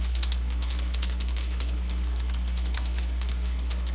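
Typing on a computer keyboard: a quick, irregular run of key clicks, over a steady low hum.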